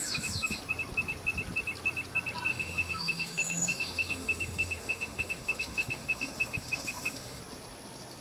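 Chirping from a small animal: an even series of short, high chirps, about five a second, that stops a second or so before the end, with a few quick falling whistles mixed in.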